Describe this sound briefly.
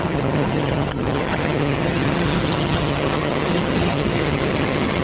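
Storm-swell surf breaking and washing on the shore, steady and loud, with wind buffeting the microphone.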